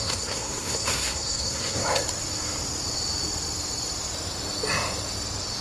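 Crickets trilling steadily in the background, with a few faint scrapes of bare hands digging through loose soil.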